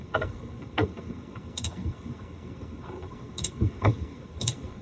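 Computer mouse clicking: about five or six short, sharp single clicks a second or so apart over quiet room tone.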